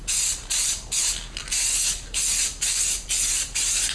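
Aerosol can of silver spray paint hissing in short, quick bursts, about two or three a second, as a light misting coat goes onto bare wood trim.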